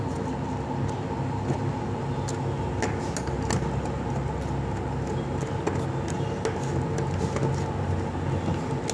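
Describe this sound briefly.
Small scattered clicks and taps of a tester screwdriver and thin wire on the screw terminals of plastic electrical switches as the wire is fitted and the screws are tightened.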